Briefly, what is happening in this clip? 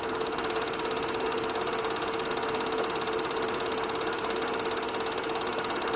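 Film projector running: a steady mechanical whir and clatter with one constant tone, unchanging across the cuts in the film.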